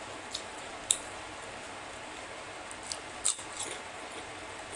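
Close-up eating sounds of a person chewing chicken leg pieces eaten by hand: a few sharp, crisp clicks and crunches, the loudest a little after one second and around three and a half seconds in, over a steady low hiss.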